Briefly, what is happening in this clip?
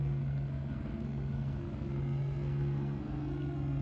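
Farmall 460 tractor engine running hard under load while pulling a weight-transfer sled.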